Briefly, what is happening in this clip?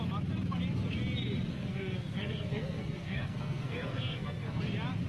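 People's voices talking, with a steady low rumble underneath.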